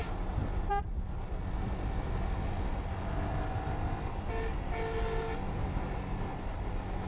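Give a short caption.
Wind buffeting the microphone and a Yamaha sport motorcycle's engine running at highway speed while accelerating.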